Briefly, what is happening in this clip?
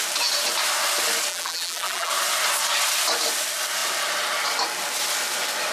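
Leafy greens sizzling as they are stir-fried in a wok over a high gas flame, with a metal ladle scraping and clanking against the wok.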